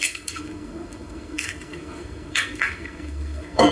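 Eggs being cracked into a glass mixing bowl: a series of short sharp taps and cracks of eggshell against the glass, the loudest near the end.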